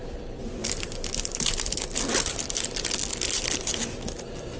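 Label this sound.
card pack wrapper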